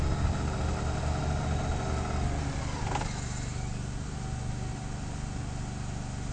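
2000 Walker MC GHS riding mower's 16 HP gas engine running steadily as the mower drives across grass. A little after two and a half seconds in, the engine note shifts, with a brief falling whine.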